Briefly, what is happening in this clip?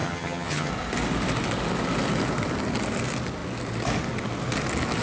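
Roller skate wheels rolling over a rough street surface: a steady rumbling noise with scattered clicks.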